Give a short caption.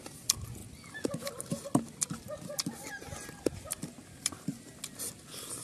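Close-miked eating by hand: chewing and mouth noises in many short sharp clicks, with fingers gathering rice on a banana leaf.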